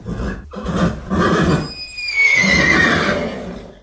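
Horse neighing: several whinnies in quick succession, the last a long cry falling in pitch, fading out just before the end.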